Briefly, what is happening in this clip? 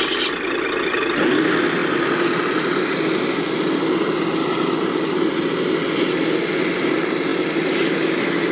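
Amewi 8x8 RC model of an Oshkosh M983 HEMTT truck running steadily with an engine-like drone, holding an even pitch, as it crawls.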